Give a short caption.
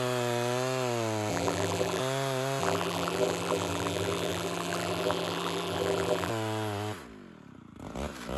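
Ported Homelite Super XL Auto two-stroke chainsaw cutting through a log at full throttle, its pitch wavering as the chain loads up in the wood.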